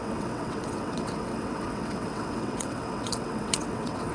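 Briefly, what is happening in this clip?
Squirrel cracking and chewing seeds, picked up close by a microphone on the bird feeder: irregular small crunches and sharp ticks over a steady faint hiss.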